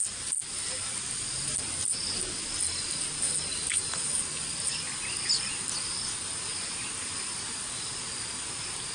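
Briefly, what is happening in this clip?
Insects chirring steadily at a high pitch, with a fast pulsing texture.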